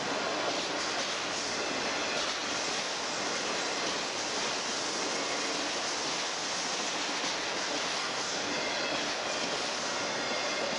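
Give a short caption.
Union Pacific autorack freight train rolling past: a steady, loud noise of steel wheels on the rails and the passing cars.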